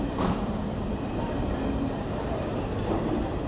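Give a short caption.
Passenger train coaches rolling past a platform at speed: a steady rumble of steel wheels on rail, with occasional sharper clacks as the wheels cross rail joints.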